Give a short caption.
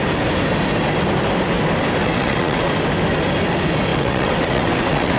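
Freight train cars rolling past close by on a curve: a steady rumble and clatter of steel wheels on rail.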